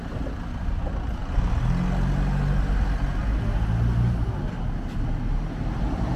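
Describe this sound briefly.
Cars driving slowly past close by, one after the other.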